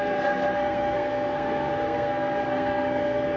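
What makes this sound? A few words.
lathe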